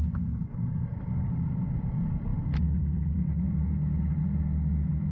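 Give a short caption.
Loud, steady low rumble of wind buffeting the microphone of a camera moving downhill, with road noise from a wet road surface.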